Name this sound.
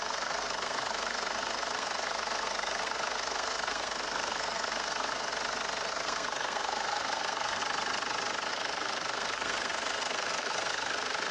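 diesel engine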